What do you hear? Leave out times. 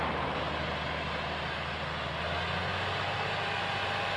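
Komatsu GD705A motor grader's diesel engine running as it grades with its blade down.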